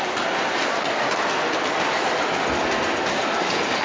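Steady rumbling noise of a large indoor riding hall, with a couple of sharp knocks just after a second in.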